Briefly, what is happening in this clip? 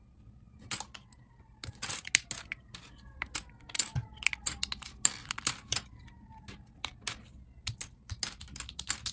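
LEGO bricks and plates being pulled apart by hand: irregular sharp plastic clicks and snaps, with loose pieces clattering onto a pile on a tabletop.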